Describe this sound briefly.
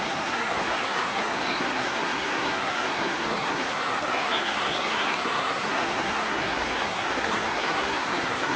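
Steady, even rushing background noise in the open air.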